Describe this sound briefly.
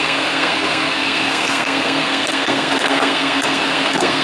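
The Peltier cooler's twin 92 mm 12-volt fans running with a steady whir and hum, the unit switched on for its cooling test. A few sharp clicks and knocks of hands handling the plastic bucket and lid come through over it.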